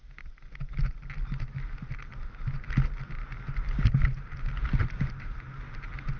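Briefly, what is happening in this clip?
Skis hissing and scraping over snow on a downhill run, with wind buffeting the microphone as a low rumble.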